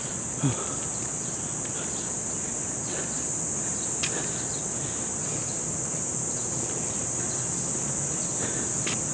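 Steady, high-pitched drone of insects that never lets up, with a couple of faint clicks in the middle.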